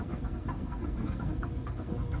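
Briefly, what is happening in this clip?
Original 1960s Montgomery single-file escalator running under a rider: a steady low hum from the drive.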